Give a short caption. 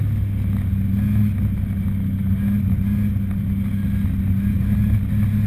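Old moped engine running steadily under way, heard from on board as a loud, even hum.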